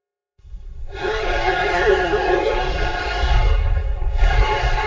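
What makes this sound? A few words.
goal horn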